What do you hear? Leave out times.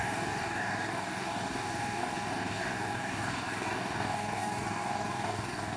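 VST Shakti 130 power tiller's single-cylinder direct-injection diesel engine running steadily under load as it drags a mud-leveling board through a flooded paddy.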